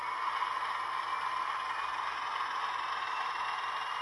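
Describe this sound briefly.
SoundTraxx Tsunami2 decoder's ALCO RS-1 diesel engine sound playing through a model locomotive's small speaker as the model rolls slowly along the track.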